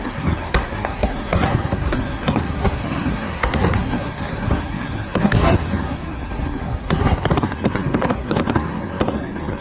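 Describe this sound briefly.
Fireworks display: aerial shells bursting in a rapid, irregular barrage of bangs and crackles, with no pause.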